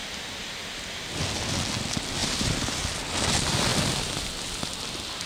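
Steady hiss of light drizzling rain. About a second in, louder rustling and rumbling with a few sharp clicks joins it, and the sound cuts off abruptly near the end.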